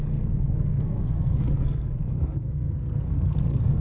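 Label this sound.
boat ambience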